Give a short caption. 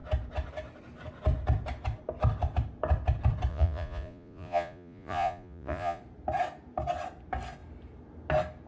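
Kitchen knife chopping fresh herbs on a wooden cutting board.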